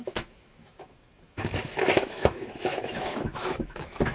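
Cardboard and plastic packaging rustling and scraping as items are handled and lifted out of a box: a brief rustle at the start, a quiet second, then an irregular run of rustles, scrapes and light knocks from about one and a half seconds in.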